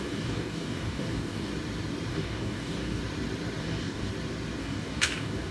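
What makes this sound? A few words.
fan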